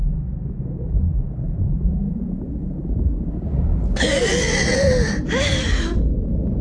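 A woman gasps twice in quick succession about halfway through, and once more, more briefly, near the end, over a low steady rumble.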